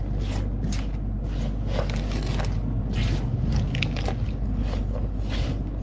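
Raw sliced bell peppers, onion and garlic being tossed together by hand in a pan: irregular crisp rustles and soft crunches of the vegetable pieces.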